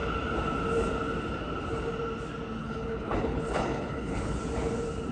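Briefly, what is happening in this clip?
R179 subway train pulling out of the station, the cars rumbling and the wheels squealing on the rails with a steady high-pitched tone.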